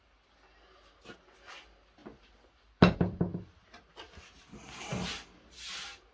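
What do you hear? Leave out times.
Cordless power tools being handled on MDF boards.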